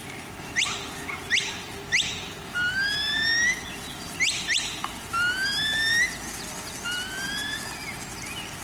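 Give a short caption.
Shepherd's whistle giving herding commands to a working border collie.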